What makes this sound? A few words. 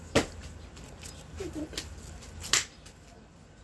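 taps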